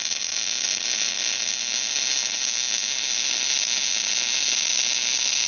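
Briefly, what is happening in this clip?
MIG welding arc crackling and sizzling steadily as a bead is run on steel tube.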